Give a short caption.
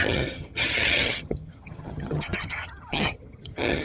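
Angler breathing hard in short, repeated gasps from the strain of fighting a hooked fish on a heavily bent rod.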